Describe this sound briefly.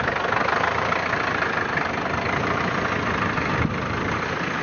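Vintage tractor engine running steadily while it pulls a plough, loud and close.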